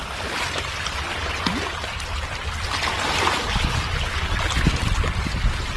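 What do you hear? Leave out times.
Small harbour waves lapping and washing over a shallow rock shelf, with wind rumbling on the microphone.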